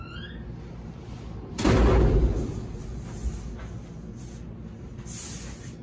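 A large sheet-aluminium sign blank flexing as it is handled, giving one loud bang about one and a half seconds in that dies away over about a second, with faint squeaks and rustling around it.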